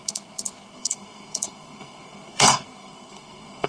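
Computer mouse and keyboard clicks while a command is copied and pasted: several faint clicks, mostly in quick pairs, then one louder single click about two and a half seconds in.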